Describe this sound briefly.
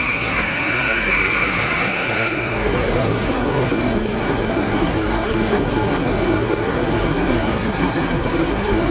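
Steady, loud roar of a running aluminum stack melter furnace and plant machinery.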